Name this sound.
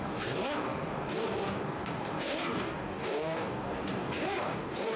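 air tool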